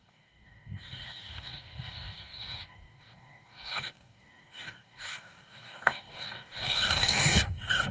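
Axial SCX24 micro RC crawler's upgraded P90 electric motor and drivetrain whining in short bursts of throttle as it crawls over rocks, the pitch wavering with the load. The longest and loudest burst comes near the end, with a faint steady high tone underneath throughout.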